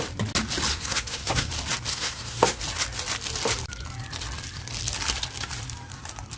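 Thin disposable plastic gloves crinkling and rustling as hands toss and squeeze seasoned soybean sprouts in a stainless steel bowl, a continuous crackly rustle with many small sharp clicks.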